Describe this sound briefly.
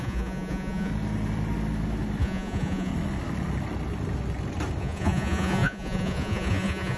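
Small Kubota diesel tractor engines running as the tractors are driven, the engine note rising and falling at times.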